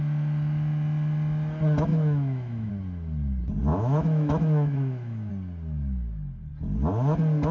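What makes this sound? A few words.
car engine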